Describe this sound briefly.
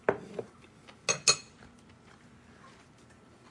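A spoon and ceramic dishes clinking and knocking as they are handled.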